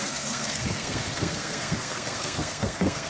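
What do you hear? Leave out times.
Water gushing from a metal pipe spout into a plastic jerrycan: a steady rushing splash.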